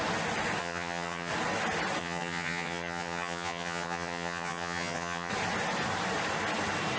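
Steady, even machine noise of a workshop, like a motor or extraction fan running, with a few faint light taps as board pieces are handled.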